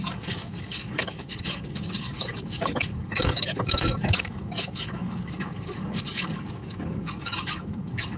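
Sheets of printer paper rustling as they are handled and leafed through, with scattered light clicks and two sharp knocks about three and a half seconds in.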